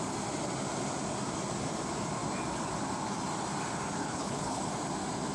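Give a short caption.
Steady roar of a parked jet airliner, with a thin high whine running through it, and a crowd's voices mixed in underneath.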